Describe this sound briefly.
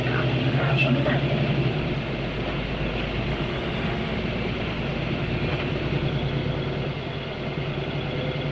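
Inside a 2018 Ursus CitySmile 12LFD city bus: its Cummins ISB6.7 diesel engine and Voith automatic gearbox are running.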